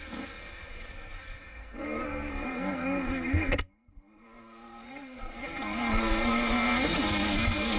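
Two-stroke enduro dirt bike engine revving up and down under the rider. About three and a half seconds in there is a sharp click and the sound drops out almost completely. The engine note then swells back and holds steady at high revs.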